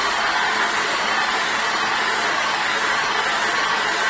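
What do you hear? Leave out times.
Handheld hair dryer blowing steadily over a canvas to dry freshly applied acrylic glaze.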